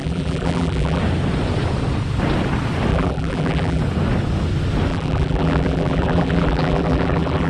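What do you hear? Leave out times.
Jet ski running steadily on the river, its engine under heavy wind buffeting on the microphone and water rushing past the hull.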